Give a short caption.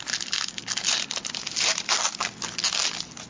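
The wrapper of a trading-card pack crinkling as it is torn open and crumpled by hand.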